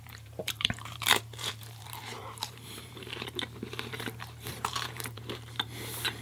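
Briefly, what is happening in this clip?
Close-miked chewing of pizza: many short, irregular crunches and mouth clicks from biting and chewing the crust, over a steady low hum.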